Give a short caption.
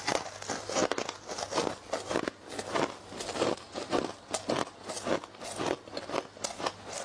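Freezer frost being scraped up by gloved hands and crunched between the teeth, close to the microphone: a dense run of crisp crunches and crackles.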